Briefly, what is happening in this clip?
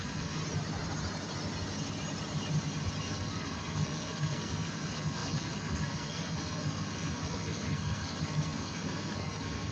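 A NefAZ 5299 city bus running, with its engine's steady low drone and road noise.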